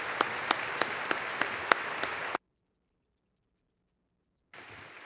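Audience applauding, with one person's claps standing out close to the microphone at a steady rate of about three a second. The sound cuts off abruptly about two and a half seconds in, leaving two seconds of dead silence, then fainter applause comes back near the end.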